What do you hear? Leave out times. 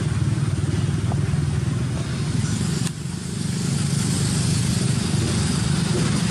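Steady low hum of a motor vehicle engine running.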